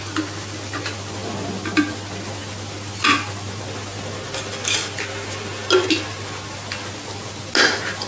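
Glass and plastic coffee-brewing parts (a V60 dripper, a glass server and its plastic lid) being handled and set down on a table: a string of light clicks and knocks about once a second. The sharpest knock comes just before the end, as the lid goes onto the server.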